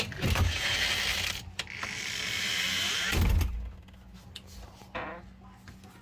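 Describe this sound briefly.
A house door being handled.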